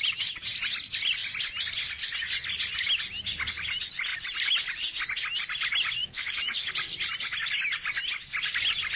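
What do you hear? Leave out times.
A bird-lure recording of many small songbirds chirping and twittering at once in a dense, unbroken chorus.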